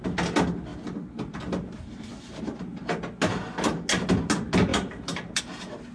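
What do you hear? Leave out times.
Screws being backed out of a furnace's sheet-metal housing with a hand screwdriver.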